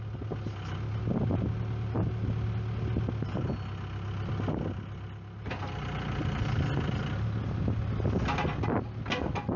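Case 580K backhoe's four-cylinder diesel engine running steadily, with scattered clanks, getting louder about halfway through.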